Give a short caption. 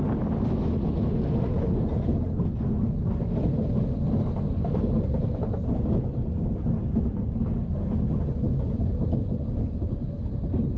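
Onboard an SBF Visa spinning coaster car rolling along its steel track: a steady loud rumble of the wheels with light clattering.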